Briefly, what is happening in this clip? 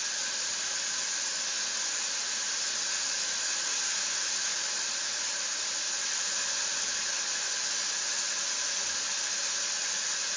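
Graco 395 airless paint sprayer's gun spraying paint onto a ceiling: a steady, loud hiss of paint atomising at the tip.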